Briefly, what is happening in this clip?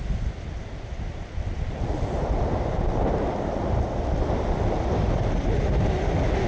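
Wind from the paraglider's flight buffeting the action camera's microphone: a steady rush of noise, heaviest in the low end, that rises and falls in uneven gusts.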